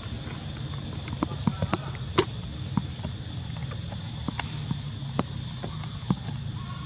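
Outdoor ambience: a steady low hum under a faint, even high drone, broken by scattered sharp clicks and light taps, most of them between about one and a half and six and a half seconds in.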